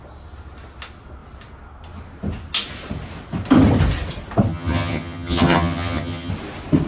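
Firefighter's turnout gear and equipment being handled as he moves around and gets down onto the wooden floor beside another firefighter: a sharp click about three seconds in, then a string of irregular thuds, knocks and rustling.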